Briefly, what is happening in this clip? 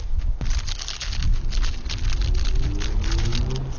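Crackling, crunching clicks, as of grit and gravel shifting close to the microphone, over a low rumble of wind on the microphone.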